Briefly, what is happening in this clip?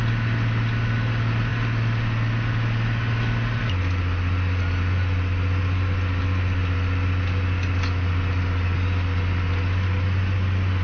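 Farm tractor engine running steadily while pulling a planter.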